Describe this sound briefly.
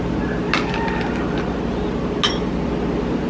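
Metal spoon scooping food and clinking against a ceramic bowl and a plastic tub.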